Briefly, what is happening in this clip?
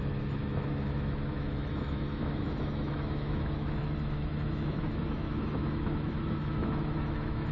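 A 2007 Honda Ruckus 49cc scooter's single-cylinder four-stroke engine running steadily while the scooter is ridden, its pitch holding level throughout.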